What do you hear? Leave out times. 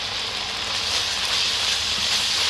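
Chopped garlic and chili sizzling in hot oil in a wok, with scattered pops and crackles.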